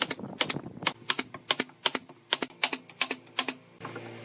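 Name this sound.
nail gun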